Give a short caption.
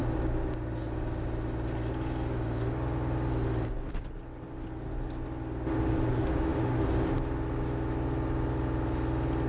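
Bobcat E35i mini excavator's diesel engine running steadily under load as the bucket digs out a tree, heard from the operator's seat.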